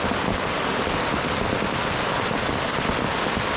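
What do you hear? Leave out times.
Heavy rain falling on a surface, a dense steady hiss.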